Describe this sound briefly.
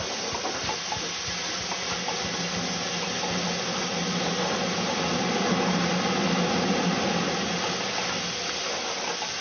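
A steam train with steady hissing steam throughout.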